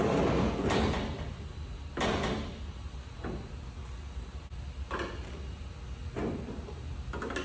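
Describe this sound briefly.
A bare car door shell hung on a stand is struck and knocked repeatedly, giving hollow bangs with a short ringing tail.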